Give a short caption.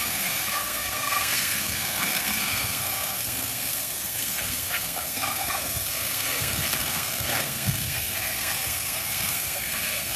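Steady hiss of a jet of water from a handheld spray nozzle striking plastic toys and spattering into a plastic tub.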